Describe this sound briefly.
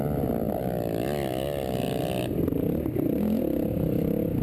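Dirt bike engine running hard, heard close from the rider's helmet camera.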